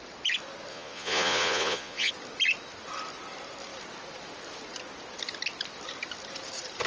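Budgerigars giving short, scattered chirps, with a burst of wing flapping about a second in and a shorter flutter near the end.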